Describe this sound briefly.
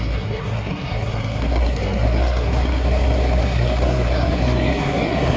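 Alvis Stalwart 6x6 amphibious truck's Rolls-Royce B81 straight-eight petrol engine running as the truck drives out of the water and up the bank, with water churning off its wheels.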